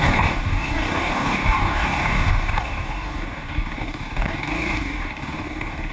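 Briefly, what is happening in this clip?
Dirt bike engine heard from the bike itself, revving up and down as the rider accelerates and backs off along a rough trail. Frequent knocks and low thumps run through it.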